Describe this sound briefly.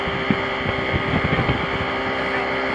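Wind buffeting the microphone over the boat's engine running as it moves through the water.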